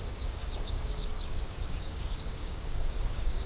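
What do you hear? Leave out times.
Outdoor ambience: a low wind rumble under continuous high-pitched chirping from small animals.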